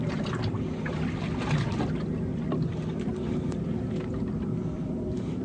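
Fishing boat's engine running steadily at low speed, a low even hum, with water splashing against the hull.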